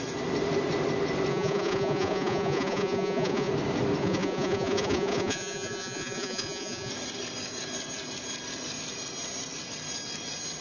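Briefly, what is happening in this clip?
CNC chair-leg profiling router cutting a wooden chair-leg blank held by vacuum and clamps: continuous spindle and cutting noise.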